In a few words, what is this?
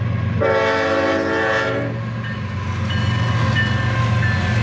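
train horn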